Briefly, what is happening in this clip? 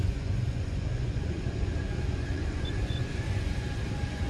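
Low, steady outdoor rumble with no distinct events.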